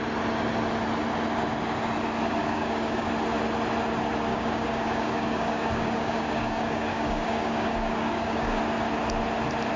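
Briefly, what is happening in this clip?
Diesel engine of a British Rail Class 43 HST power car, an MTU V16, idling close by with a steady hum of several tones over a rumble.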